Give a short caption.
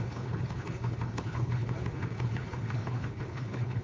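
Home-built magnet engine running steadily: its flywheels, crankshaft and linkages spin with a low steady hum and a fast mechanical rattle.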